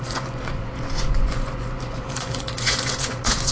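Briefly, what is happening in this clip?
Foil trading-card packs being torn open by hand and the foil wrappers crinkled, in an irregular run of crackling and tearing, under a faint steady hum.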